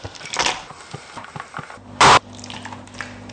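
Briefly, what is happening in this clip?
A series of short kitchen sounds.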